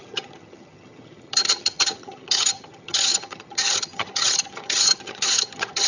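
Hand socket ratchet clicking in short back-and-forth strokes, about two a second, as a kickstand mounting bolt is tightened. A few single clicks come first, and the steady stroking starts about a second in.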